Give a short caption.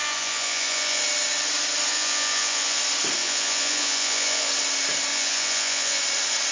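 Counter-rotating router spindles of a Kval MLX CNC door machine cutting a wooden door's edge: a steady, loud high-pitched whir over a low hum.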